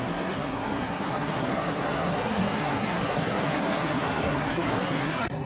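Steady rush of stream water flowing over rocks. Near the end it cuts to a duller rush.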